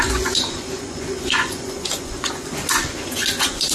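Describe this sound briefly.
Whole spices and two dried red chillies crackling in hot mustard oil in a kadhai during a tadka, with scattered small pops over a faint steady hum.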